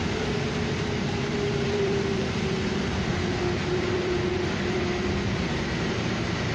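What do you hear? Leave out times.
Cabin noise of a 2007 New Flyer D40LFR diesel transit bus under way: steady engine and road rumble.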